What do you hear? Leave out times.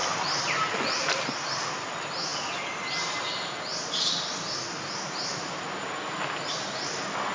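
Outdoor forest ambience.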